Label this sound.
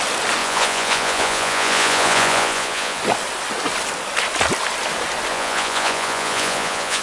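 ocean waves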